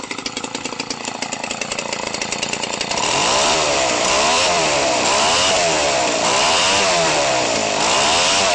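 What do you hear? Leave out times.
Homelite 25cc two-stroke engine, converted for RC airplane use, turning an 18x6 propeller. It runs steadily at low throttle.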